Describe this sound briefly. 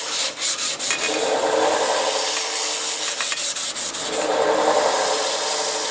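Wood lathe running with a steady motor hum as a bocote pen blank spins on the mandrel.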